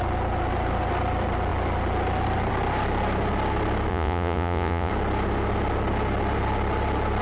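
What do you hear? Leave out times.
John Deere 318 garden tractor's Onan flat-twin engine running steadily under way, loud and close.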